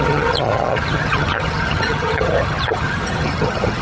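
Chickens clucking, with a low drawn-out call at the start and a few short, sharp high calls, the loudest about one and a half seconds in and just before three seconds.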